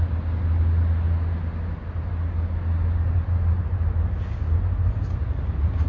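Steady low rumble of distant road traffic, with a few faint scuffs in the second half.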